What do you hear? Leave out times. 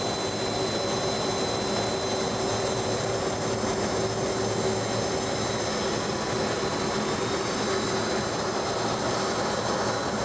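Boeing 767-300's twin turbofan jet engines at taxi power: a steady whine over a rumble, growing gradually louder as the jet taxis up and passes close by.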